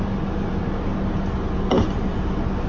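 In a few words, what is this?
room tone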